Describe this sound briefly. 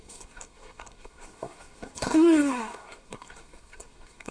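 Close-miked chewing of spicy tteokbokki rice cakes: a steady run of small wet mouth clicks and squishes.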